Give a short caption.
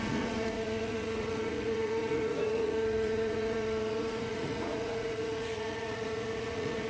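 Hydraulic cardboard baler's electric motor and hydraulic pump running, a steady pitched hum with overtones.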